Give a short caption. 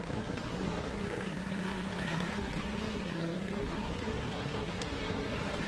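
Sodi rental kart's engine running flat out on track, heard from on board; its pitch drops and climbs again several times as the driver lifts for corners and accelerates out of them.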